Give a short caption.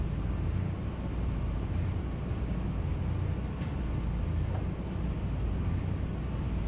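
Arc welding in progress: an even hiss over a steady low rumble of running machinery.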